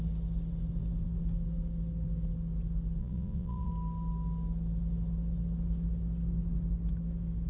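Steady low rumble of a car driving, heard from inside the cabin: engine hum and tyre noise on a snow-covered road. A single short high beep sounds about three and a half seconds in.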